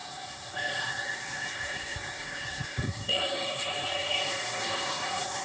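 Toy model train running along plastic track: a steady hum of several held tones over a low rattling rumble, shifting abruptly twice.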